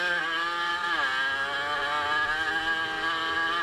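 Racing motorcycle engine heard from the rider's helmet camera, running hard at high revs on a dirt track. Its pitch drops about half a second in, then holds steady, with wind noise over the microphone.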